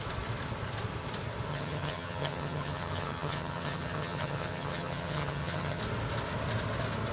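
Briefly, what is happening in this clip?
John Deere 9400 combine harvesting oats: a steady diesel engine and threshing drone that grows gradually louder as the machine draws near.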